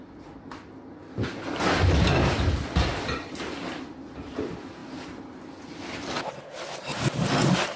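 Plastic plant pots being shifted and lifted, with scraping, knocks and leaf rustle. It comes in two bouts, one about one and a half seconds in and a shorter one near the end.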